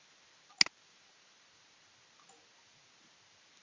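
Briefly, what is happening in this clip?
Computer mouse clicks.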